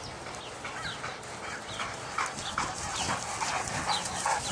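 A dog panting hard as it runs in across grass toward the listener. The quick breaths get louder from about halfway through as it comes close.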